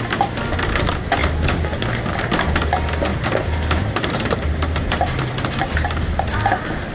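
Rain dripping and pattering onto a hard surface right by the microphone: an irregular stream of sharp ticks over a steady hiss of rainfall.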